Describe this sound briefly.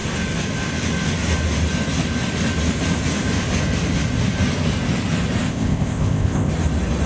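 Freight train cars rolling past: a loud, steady rumble of steel wheels on the rails, unbroken throughout.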